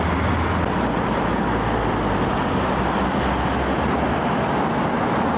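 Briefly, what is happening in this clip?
Steady road traffic: heavy lorries, vans and cars passing close by, diesel engines running over continuous tyre noise.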